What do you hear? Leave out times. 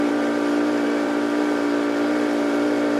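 A boat's engine running at a steady speed, one constant drone that does not change in pitch.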